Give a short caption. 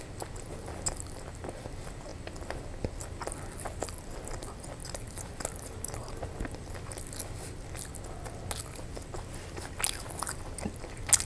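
Close-miked eating: a person biting and chewing food.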